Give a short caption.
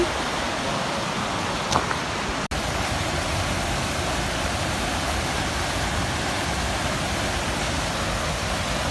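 Fast mountain stream rushing over rocks, a steady hiss of water.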